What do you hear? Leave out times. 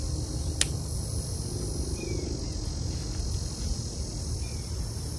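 Steady chorus of insects in the summer grass.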